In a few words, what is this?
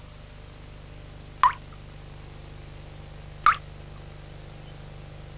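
water drip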